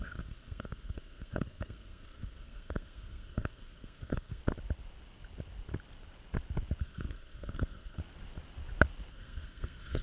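Low wind rumble on the microphone with irregular soft knocks and clicks.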